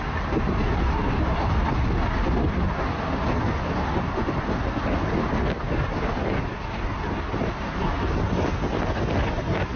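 A car driving at speed on a highway: steady road and engine noise heard from inside the cabin.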